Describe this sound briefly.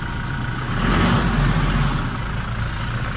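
Toyota Hilux pickup's engine running as it drives through mud.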